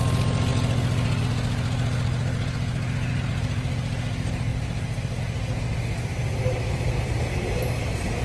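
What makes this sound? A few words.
freight train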